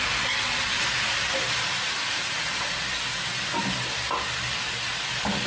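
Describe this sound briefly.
Meat frying in a pan, sizzling, with a utensil stirring and clicking against the pan.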